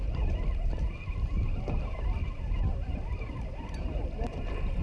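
Wind buffeting the microphone in uneven gusts, over the wash of water around a small boat at sea.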